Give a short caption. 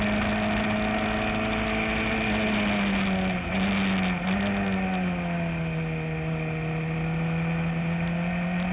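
Single-seater open-wheel race car's engine, heard on board, running loud at high revs.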